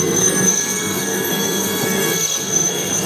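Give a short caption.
Military light helicopter's turbine engine running on the ground: a steady high-pitched whine of several tones over a loud, even rushing roar.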